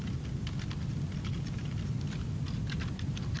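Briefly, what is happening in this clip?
Computer keyboard typing in bursts of keystrokes with short pauses, over a steady low hum.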